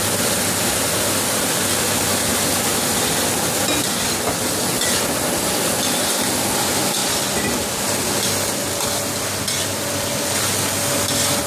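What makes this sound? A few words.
stir-fry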